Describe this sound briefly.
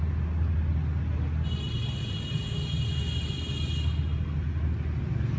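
Steady low outdoor rumble.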